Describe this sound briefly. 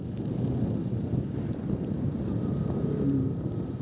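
Motorcycle on the move at steady road speed: engine running under a heavy rush of wind over the microphone.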